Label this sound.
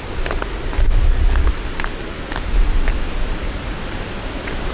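footsteps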